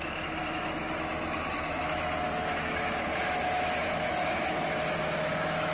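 Sakai single-drum road roller's diesel engine running steadily as the machine drives along a gravel road. The sound cuts off suddenly about five and a half seconds in.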